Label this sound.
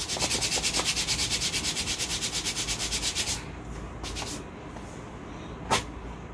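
waxing strip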